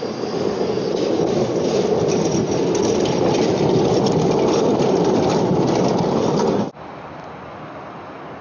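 A city tram passing close by, running over the rails with a steady rumble and sharp clicks, growing louder as it nears. About seven seconds in the sound cuts off abruptly to a much quieter steady background noise.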